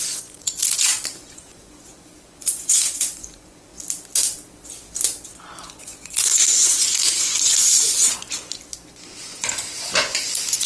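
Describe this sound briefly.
Steamed blue crab shells being cracked and pulled apart by hand, with scattered sharp cracks and a few longer stretches of crackling as the legs and claws are broken open.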